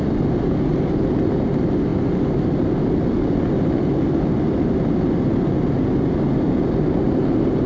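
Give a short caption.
Steady cabin noise of an Airbus A320neo (A320-251N, CFM LEAP-1A turbofans) in descent: an even, low rumble of engines and airflow heard from a window seat, unchanging throughout.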